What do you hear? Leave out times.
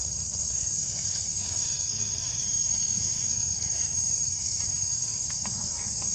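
Steady, high-pitched chorus of insects.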